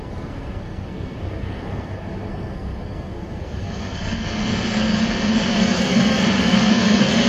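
A steady droning hum that grows louder from about four seconds in, where a low steady tone comes up under it.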